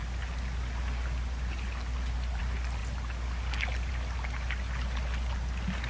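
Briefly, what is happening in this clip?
Ocean waves washing against a rocky shore, the hiss swelling and fading several times, over a steady low rumble.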